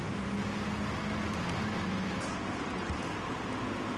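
Steady street traffic noise with a low engine hum underneath.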